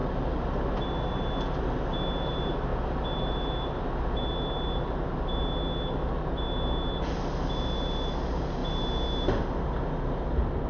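Bus door warning beeper sounding a high beep about once a second for some eight seconds over the steady engine and road rumble inside the bus. Near the end of the beeping comes a hiss of air, then a single thump, as from pneumatic doors closing.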